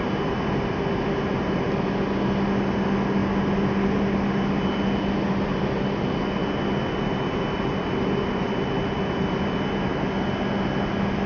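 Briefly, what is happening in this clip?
E7-series Shinkansen train standing stopped at the platform, its onboard equipment giving a steady hum with a low drone and a faint high whine.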